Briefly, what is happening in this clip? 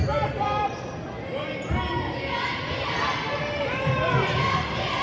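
Basketball dribbled on a hardwood gym floor during a game, with players' shoes squeaking and spectators chattering in the hall.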